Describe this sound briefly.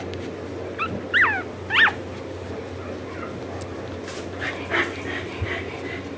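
Three-day-old Shetland sheepdog puppy squeaking and whimpering, about five short, high calls that mostly fall in pitch.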